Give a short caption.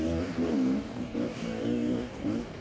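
2018 GasGas 250XC two-stroke dirt bike engine revving up and down again and again as the throttle is opened and closed.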